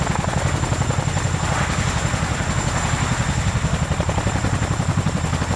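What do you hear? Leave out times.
Boeing CH-47 Chinook tandem-rotor helicopter hovering low and coming in to land. Its two rotors make a steady, fast chop over its twin turboshaft engines, with a high steady whine.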